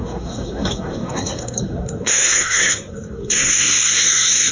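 Aerosol cooking spray hissing from the can into a glass baking dish to grease it, in two bursts: a short one about two seconds in, then a longer one just after.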